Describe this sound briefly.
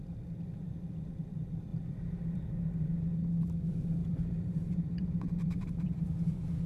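Car engine and road noise heard from inside the cabin.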